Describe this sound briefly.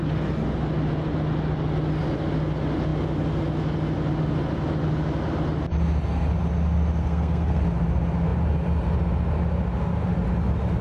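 Huge Komatsu PC7000 mining excavator running and digging, with a steady low engine drone.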